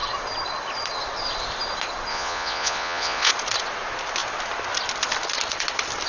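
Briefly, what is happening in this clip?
Wood fire crackling in a metal fire pit, with many irregular sharp pops and snaps over a steady hiss.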